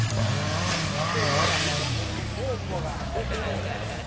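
Off-road 4x4 engine running hard through a dirt course, its low note rising and falling as the driver works the throttle.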